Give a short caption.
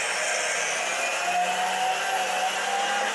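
Team Associated RC18R electric RC drift car's motor and gears whining as it slides around a concrete floor, the pitch sweeping up and down as the throttle is blipped.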